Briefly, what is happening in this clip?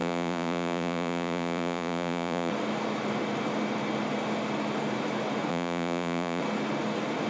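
Steady hiss and hum of air conditioning.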